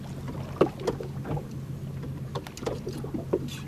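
Boat engine idling with a steady low hum, with scattered small knocks and clicks over it, the sharpest about a second in.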